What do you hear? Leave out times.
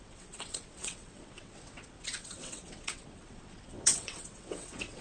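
Close-miked mouth sounds of eating a chicken leg piece: biting and chewing the meat, with many short wet clicks and smacks.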